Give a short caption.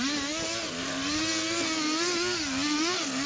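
Small gasoline engine of lawn-care equipment running, its pitch wavering up and down constantly as the throttle or load changes.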